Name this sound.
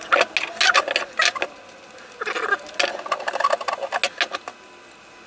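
cordless screwdriver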